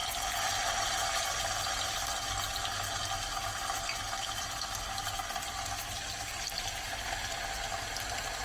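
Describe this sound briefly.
A quick run of sharp clicks.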